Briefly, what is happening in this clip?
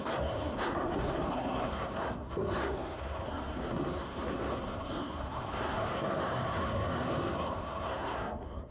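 Handheld power tool stripping paint from a rusty steel car fender: the motor hums steadily while the tool grinds and scrapes against the metal.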